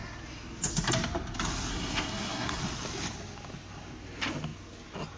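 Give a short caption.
Sterling Digibinder perfect binder running a binding cycle, milling the spine, gluing and clamping the cover onto a book. A steady motor hum carries clicks and knocks.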